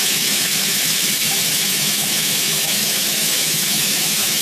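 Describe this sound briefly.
Shower running: a steady, unbroken spray of water from the shower head.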